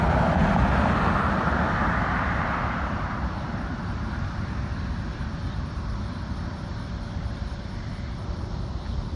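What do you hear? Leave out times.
A vehicle passing by.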